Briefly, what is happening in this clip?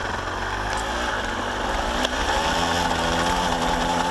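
Kawasaki KSR-II's two-stroke single-cylinder engine heard from a bike-mounted camera as it is ridden off-road.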